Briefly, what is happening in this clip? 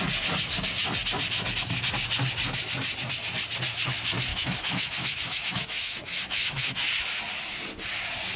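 Trigger spray bottle of Super Clean degreaser pumped over and over, a long run of quick squirts onto a plastic truck bed liner.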